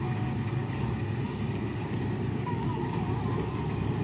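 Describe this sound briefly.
Malkit combine harvester running steadily while cutting wheat.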